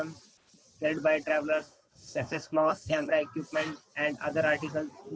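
A man's voice speaking in short phrases with brief pauses, with a faint hiss near the start.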